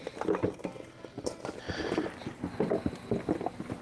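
Chunks of cold raw venison and fat tipped from a stainless steel bowl into a plastic bin, landing as scattered soft thuds and clicks, then hands working through the meat pieces.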